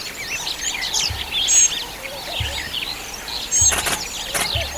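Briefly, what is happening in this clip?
Wild birds chirping and calling.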